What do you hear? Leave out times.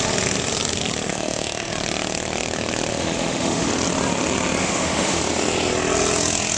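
Several racing riding lawn mowers' small engines running hard together: a steady, loud, overlapping buzz with engine tones that shift as the machines pass.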